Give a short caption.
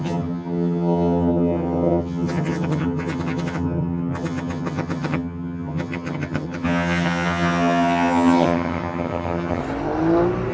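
Several car engines revving hard and accelerating away.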